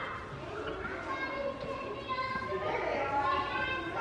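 Young children's high-pitched voices, talking and calling out, in a large indoor room.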